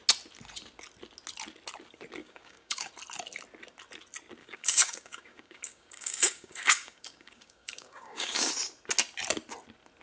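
Close-miked eating sounds of a person chewing tilapia fish in pepper soup eaten by hand: wet chewing with sharp smacking clicks every second or so, and a longer sucking sound about seven and a half seconds in.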